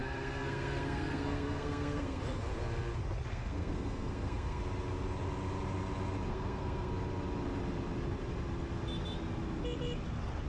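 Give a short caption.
Simson moped's single-cylinder two-stroke engine running under way, its pitch rising and falling as it revs and shifts gear.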